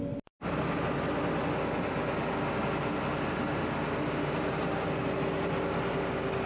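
John Deere 9500 combine running close by: steady engine and machinery noise with a constant hum, broken by a brief dropout about half a second in.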